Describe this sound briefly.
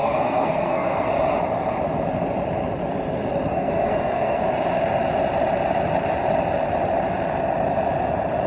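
Small blower-fed metal-melting furnace running with a steady rushing noise while aluminum is poured.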